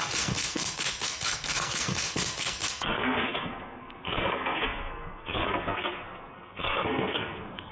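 Umarex Glock 17 Gen4 CO2 blowback BB pistol fired in rapid semi-auto, about six sharp shots a second for some three seconds, as BBs strike shaken soda cans. After that comes a muffled run of irregular pops as the cans burst and spray.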